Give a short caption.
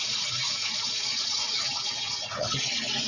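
Kitchen faucet running a steady stream of hot water into a stainless steel sink.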